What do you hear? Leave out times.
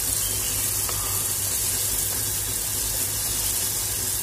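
Pork and dried mushroom soup at a rolling boil in a stainless steel stockpot over a high gas flame: steady, even bubbling.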